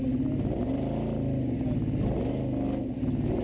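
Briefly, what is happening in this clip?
Supercharged V8 engine of a Toyota Land Cruiser competition truck revving up and easing off again and again as it is driven over rough ground, heard from inside the cab, with a few knocks from the truck over the terrain.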